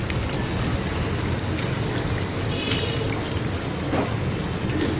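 Malpua fritters sizzling steadily as they deep-fry in hot ghee over a medium flame, with a few sharp ticks on top.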